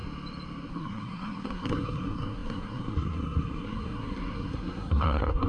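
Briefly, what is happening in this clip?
Dirt bike engine running while being ridden on a trail.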